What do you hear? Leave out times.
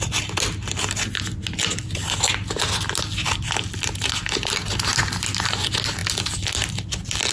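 Thin plastic film wrappers on bars of plasticine crinkling and tearing as they are peeled open by hand, in many quick crackles.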